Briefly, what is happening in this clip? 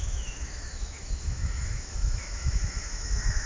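Outdoor natural ambience.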